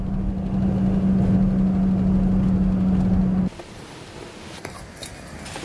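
A vehicle driving, heard from inside: a steady engine hum with a low rumble that cuts off abruptly a little past halfway. After that there is a quieter rushing noise with a few light clicks.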